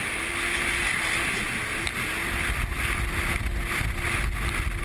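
Yamaha jet ski engine running at low speed: a steady hum under a rushing hiss, with the low rumble growing louder about halfway through.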